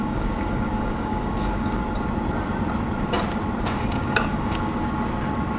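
Steady mechanical hum of a conveyor-belt sushi restaurant's running belt and machinery, with several constant tones in it. A few light clicks of chopsticks and plates: a sharper one right at the start and two more near the middle.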